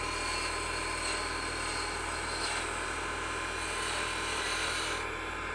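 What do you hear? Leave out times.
Wood lathe running with a steady motor hum while a gouge takes shaping cuts on a spinning piece of green wood.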